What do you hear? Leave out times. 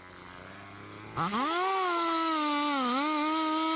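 Two-stroke chainsaw revving briefly, dropping to idle.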